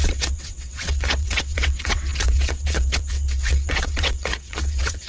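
Tarot cards being shuffled by hand: a quick, irregular run of card clicks and snaps, several a second.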